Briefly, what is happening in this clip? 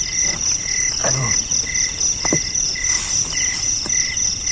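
A chorus of night insects calling steadily.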